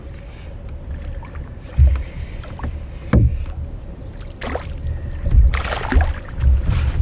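Knocks and handling sounds in an aluminium-free canoe, with a sharp knock about three and a half seconds in, then several bursts of water splashing in the second half.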